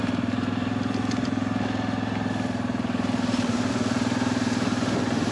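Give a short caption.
Engine of an off-road vehicle running steadily at a low, even speed as it moves through scrub and long grass.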